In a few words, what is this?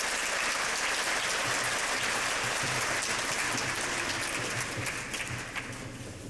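applause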